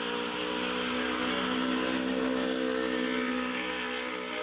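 A road vehicle's engine passing by: a steady engine hum that swells to its loudest around the middle and then fades.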